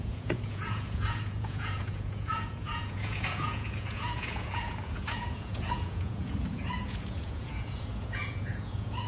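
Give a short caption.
Short bird calls repeating on and off, over a steady low hum.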